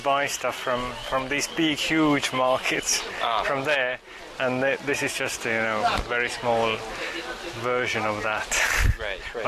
conversation with Andres Kurg about history and trajectory of Baltijaam market
Tallinn, Estonia, 21 April 2008